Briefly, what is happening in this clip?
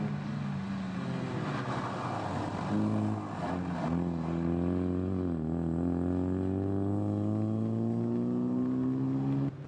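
Opel Corsa B race car's engine revving hard as it drives a tight course, the note climbing in long sweeps and falling away each time the driver shifts or lifts for a corner. Tyre hiss on wet tarmac rises under the engine in places.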